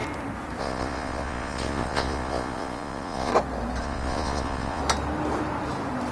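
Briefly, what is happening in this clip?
A few light metallic clicks as channel-lock pliers and a hand work a hydraulic quick coupler's fittings, loosening it to relieve trapped line pressure. They come over a low, steady rumble.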